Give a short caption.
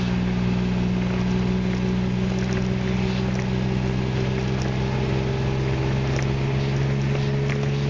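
New Flyer D40HF diesel bus engine running under way, heard from inside the bus.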